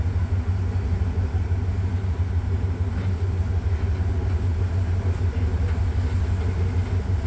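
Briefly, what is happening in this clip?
Twin Cummins LTA50L V16 diesel engines of a locomotive running with a steady low drone, heard close up from the car behind.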